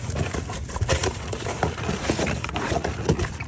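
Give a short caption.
A package being opened by hand: irregular crinkling, rustling and scraping of packaging.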